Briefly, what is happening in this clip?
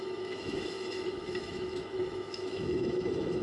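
Elephants splashing and wading in a waterhole, over a steady mechanical hum.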